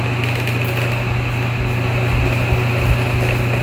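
Steady low hum of background room noise, with a faint tap about three seconds in.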